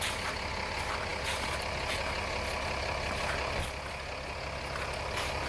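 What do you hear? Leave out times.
Engines of off-road vehicles running in deep snow: a Mitsubishi L200 pickup driving into the snow bank beside the road.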